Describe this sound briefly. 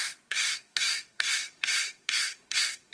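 Brass wire brush scrubbing rust off a steel plane iron clamped in a vise.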